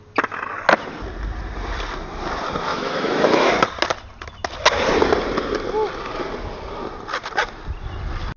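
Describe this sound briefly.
Skateboard wheels rolling on a concrete bowl, the roll swelling and fading as the board rides up the wall and back for a rock to fakey. Several sharp clacks of the board striking the concrete.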